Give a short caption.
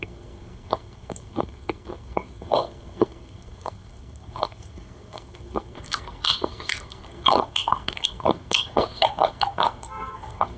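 Close-up crunching and chewing of baked clay pieces coated in a wet paste.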